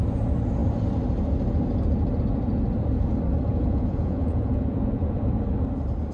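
Steady low rumble of tyre and road noise inside a car's cabin, cruising along an expressway.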